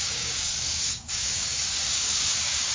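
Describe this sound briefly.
Compressed-air gravity-feed paint spray gun hissing in bursts as the trigger is pulled and released.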